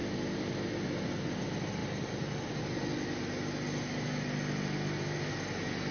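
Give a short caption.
Jaggery plant machinery running: a steady mechanical hum whose low drone shifts in pitch a few times, over a constant hiss.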